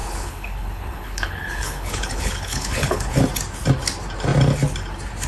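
Scattered small clicks and taps of hands handling the metal and plastic parts of an RC helicopter's rotor head and frame, with a few heavier soft knocks in the middle.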